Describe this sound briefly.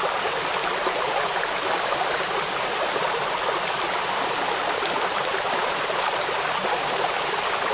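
Steady rushing of a flowing stream or river, an even wash of water noise without wave surges.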